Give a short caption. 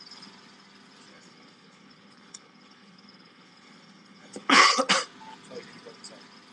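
A person coughing.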